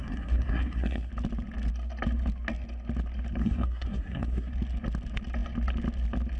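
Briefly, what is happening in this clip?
Mountain bike ridden fast on a dirt singletrack, heard through a camera mounted on the bike: a steady low rumble of wind and tyres, broken by frequent small rattles and knocks as the bike goes over bumps.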